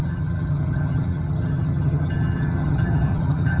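Union Pacific mixed freight train rolling through a grade crossing: a steady low rumble of the rail cars passing on the track, with a faint high tone that comes and goes.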